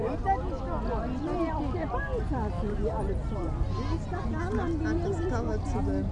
rurberg, lake promenade, seasonal public ministry celebration
at the seasonal public ministry celebration. a local brass orchestra performing and conversation of people
soundmap nrw - social ambiences and topographic field recordings
Simmerath, Germany, 28 June